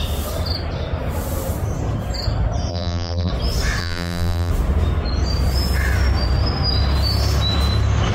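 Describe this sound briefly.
Birds calling in woodland.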